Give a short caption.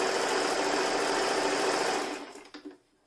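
Toyota Jeans JS021 electric sewing machine running at a steady speed, stitching through fabric.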